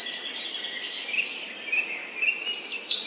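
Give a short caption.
Songbirds singing and chirping.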